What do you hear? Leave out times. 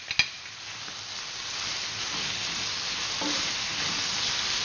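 Beef keema and chopped tomato sizzling in a frying pan as they are stirred and fried with a spatula.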